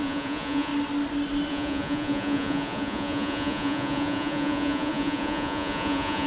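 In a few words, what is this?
jet airliner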